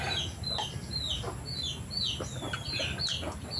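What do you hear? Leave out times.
Birds peeping steadily.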